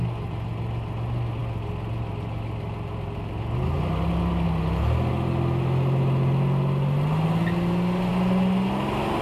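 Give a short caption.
Buick Regal T-Type's turbocharged V6 running low.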